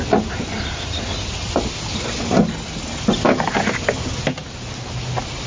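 Plastic push-pin retainer clips snapping out of a trunk-lid liner as a trim clip remover pries them free. There are about half a dozen short, sharp pops at irregular spacing.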